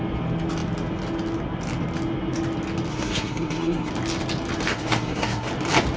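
Trading cards being handled: a run of light flicks and taps as a stack of cards is sorted and squared on the table, growing busier about halfway through, with the sharpest tap near the end. A low steady hum sits underneath.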